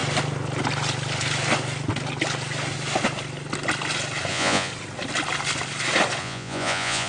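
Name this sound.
water splash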